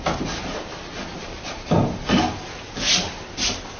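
Wide chisel paring a high spot off a wooden tenon cheek: quiet shaving at first, then a run of short scraping strokes about two a second from about halfway in.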